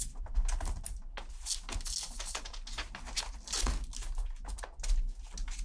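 Newborn kittens' claws scratching and scrabbling on a wooden floor as they crawl, in irregular short scratchy bursts.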